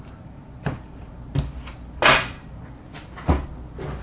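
A handful of sharp taps and knocks as objects are handled and set down on a glass display counter, about six in all, the loudest a little past halfway.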